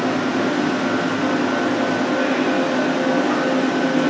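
CNC machining centre running in a machine shop: a steady mechanical hum with a thin, constant high whine over it.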